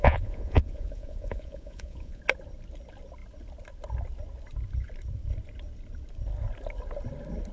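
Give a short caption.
Muffled underwater sound through a GoPro camera's waterproof housing: a low steady rumble with a faint steady hum, broken by bursts of clicks and knocks.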